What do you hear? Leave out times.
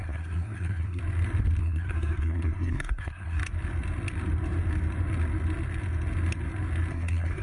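Wind buffeting and road rumble on a seat-post-mounted GoPro camera riding on a moving bicycle: a steady low rumble, with scattered small knocks and clicks as the wheels run over bumps in the pavement.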